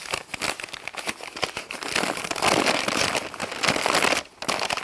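Brown kraft packing paper crinkling and rustling as it is pulled open and crumpled, with a brief pause about four and a half seconds in.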